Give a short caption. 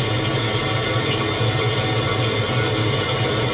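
Toilet tank refilling after a flush: a steady hiss of water running through the fill valve.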